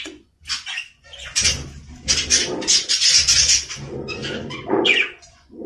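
Budgerigars chattering: short chirps, with a dense, louder run of calls in the middle.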